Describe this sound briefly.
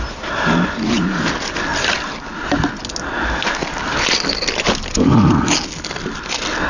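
Rusty metal finds from a magnet, a bit of scaffold pole and a scaffold spanner, handled on a stone bridge parapet: a few sharp knocks and scrapes of metal against stone.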